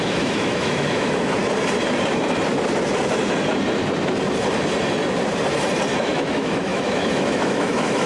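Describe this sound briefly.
Freight train cars rolling past close by, their steel wheels on the rails making a steady, loud rumble.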